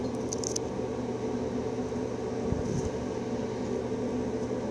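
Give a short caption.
Steady mechanical hum.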